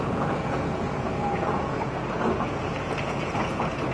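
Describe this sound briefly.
CAT 320D excavator's diesel engine running under hydraulic load while it digs, with a few loud scrapes and crunches of the bucket in stony ground.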